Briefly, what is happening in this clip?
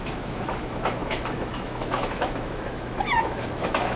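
Blue-fronted Amazon parrot preening: faint, scattered clicks and rustles of its beak working through its feathers.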